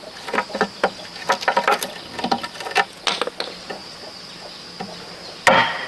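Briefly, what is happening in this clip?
A metal blade chopping and cutting into the wall of a thick bamboo tube to open a hole: sharp woody knocks in quick runs of several strikes, with short pauses between runs.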